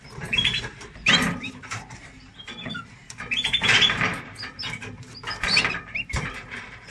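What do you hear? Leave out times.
Canaries chirping.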